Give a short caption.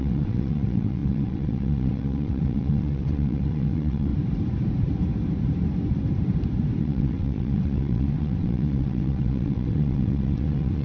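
Steady low roar of a jet airliner's engines and airflow heard inside the passenger cabin while descending on approach to land, with a faint steady hum running through it.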